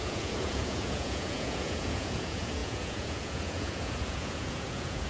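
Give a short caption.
Steady rushing of a rocky stream tumbling over small rapids and cascades: an even, unbroken water noise.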